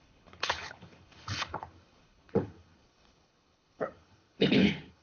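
A woman's short wordless vocal sounds: a few brief breaths or murmurs with quiet between, then a louder voiced sound near the end.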